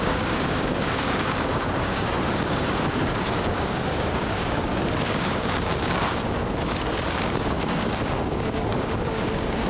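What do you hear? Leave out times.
Heavy wind buffeting the microphone on a Kawasaki Ninja ZX-10R riding at speed. Under it, the inline-four engine's note is faintly heard, now and then rising slowly in pitch.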